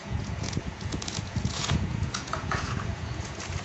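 Plastic mailer wrap of a parcel being handled and torn open by hand: faint rustling and scratching with scattered light clicks, busiest around the middle.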